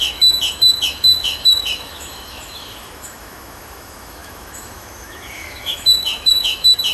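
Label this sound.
bird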